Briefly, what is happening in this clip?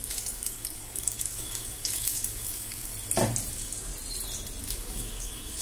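Batter-coated green chillies (mirchi bajji) deep-frying in hot oil: a steady fizzing crackle of bubbling oil with many fine pops.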